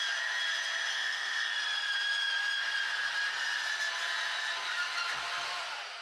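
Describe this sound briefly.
Bauer 1678E-B portable metal-cutting bandsaw running, its blade cutting through a metal bar with a steady whine of several tones.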